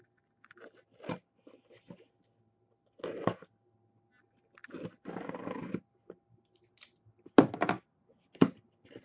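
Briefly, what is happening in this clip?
A box and its packaging being opened by hand.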